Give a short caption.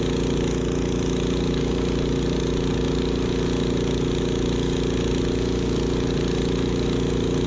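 Craftsman two-stage snowblower's gas engine running steadily under load as it chews through deep snow and throws it from the chute.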